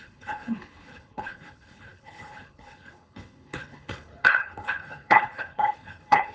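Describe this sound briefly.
Large mixing bowl knocked and scraped as peanut peyek batter is mixed in it by hand.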